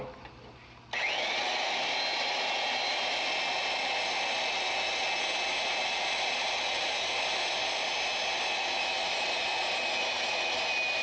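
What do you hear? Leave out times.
A few knocks.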